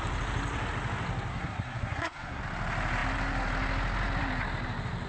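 Diesel engines of a large bus and then a truck passing close by: a steady low engine rumble with road and tyre noise. The sound breaks off abruptly for an instant a little over two seconds in.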